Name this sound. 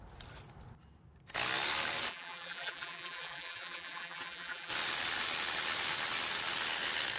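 electric ratchet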